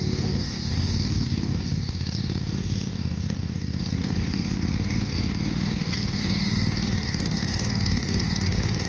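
Engines of racing ride-on lawn mowers running hard, a loud, steady engine drone.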